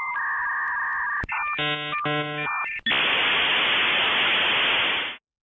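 Dial-up modem connecting: steady answer and handshake tones, a brief burst of chirping tones about one and a half seconds in, then a loud rushing hiss that cuts off suddenly near the end.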